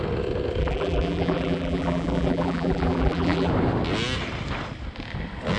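Two-stroke Husqvarna dirt bike being ridden, its engine revving up about three and a half seconds in and again near the end, with wind buffeting the microphone.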